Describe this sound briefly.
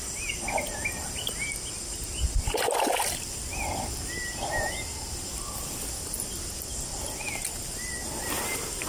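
Irregular splashes and sloshing of water as a hooked hampala barb is brought to the bank and handled.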